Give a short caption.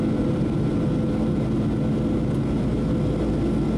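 Steady cabin drone of a Boeing 737-800 on approach, heard from a seat beside the wing: the CFM56-7B turbofan engines and rushing airflow, a constant roar with a few steady hums in it.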